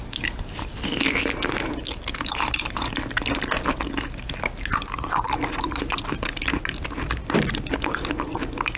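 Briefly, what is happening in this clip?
Close-miked chewing of raw stingray liver.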